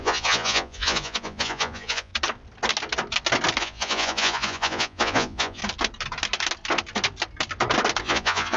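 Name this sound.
rain on vehicle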